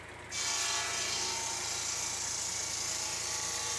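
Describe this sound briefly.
Tractor-driven circular saw bench running steadily.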